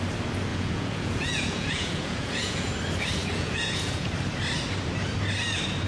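A series of about eight short, high, arched animal calls, repeated roughly every half second, over a steady low hum.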